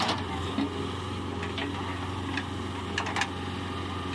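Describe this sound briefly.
Backhoe loader's diesel engine running steadily at a constant pitch.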